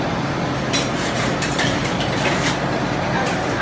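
Steady low machine hum of shop ambience, with a few light clicks scattered through it.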